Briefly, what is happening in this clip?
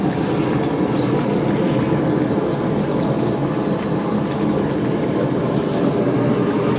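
Steady roar of a gas burner under a large iron kadhai, with the grainy mixture in it sizzling and bubbling.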